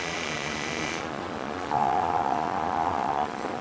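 Two steady machine tones from laboratory equipment: a high-pitched whine that cuts off about a second in, then a lower steady buzzing tone from about two seconds until three and a half seconds.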